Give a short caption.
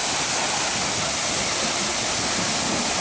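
Pressure-washer lance spraying water onto a car's bodywork to rinse it: a steady, even hiss.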